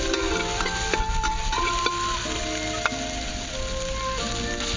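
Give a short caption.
Red chili paste and curry paste sizzling in hot oil in a stainless steel pot, stirred with a metal ladle that clicks and scrapes against the pot over and over.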